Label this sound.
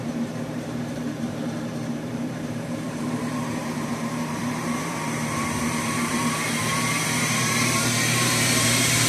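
electric motor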